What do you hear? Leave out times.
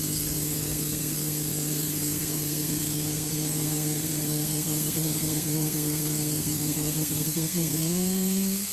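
Cold gas rushing out of a small fitting on a frosted stainless cryostat tube: a loud hiss with a steady low hooting tone.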